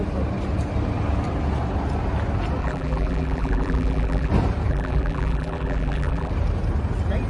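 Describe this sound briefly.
A car engine idling with a low steady rumble, under indistinct voices of people around it.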